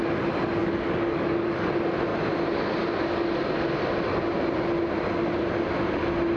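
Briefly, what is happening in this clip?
Air Canada Boeing 787-9's GEnx jet engines running as the airliner rolls out along the runway after touchdown: a loud, steady roar with a constant hum underneath.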